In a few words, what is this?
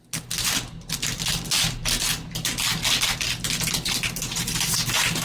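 card pack wrapper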